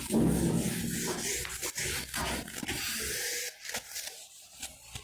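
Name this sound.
handling noise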